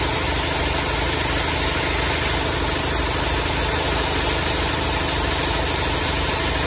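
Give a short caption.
Belt grinder running steadily as a 52100 steel knife blade is held against a 120-grit belt on a felt-backed flat platen, grinding the bevels into a convex to thin the edge.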